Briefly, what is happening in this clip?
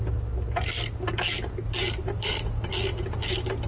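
Ratchet wrench driving in a bolt on a rear differential brace: a few loose metal clicks.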